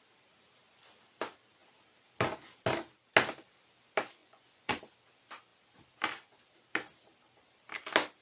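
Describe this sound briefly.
A kitchen knife chopping on a plastic cutting board.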